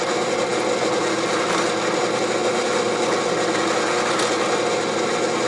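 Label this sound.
drill press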